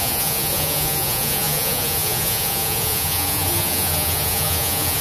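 Overhead rain showerhead with air-induction spray running, a steady hiss of falling water.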